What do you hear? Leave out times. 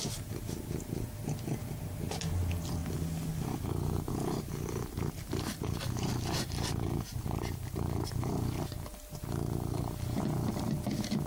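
A Persian cat purring steadily, with quick clicks and smacks of it eating mixed through.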